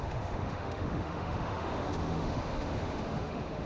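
Steady road traffic noise from cars on a multi-lane street: a continuous rush of tyres and engines with a low rumble.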